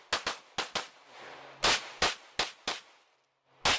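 Pistol fired in a rapid string of about nine shots: two quick pairs, then four shots about a third of a second apart, a brief pause, and one more near the end.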